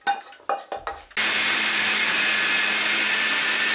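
Electric food processor grinding boiled lentils into a fine paste. It starts about a second in after a few knocks and clicks, runs as a loud steady motor whir, and cuts out briefly near the end.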